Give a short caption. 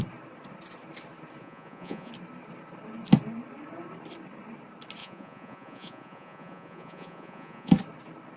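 A few light taps and clicks as a small round cutter is pressed through soft shortcrust dough rounds on a paper-lined baking tray and the centres are lifted out.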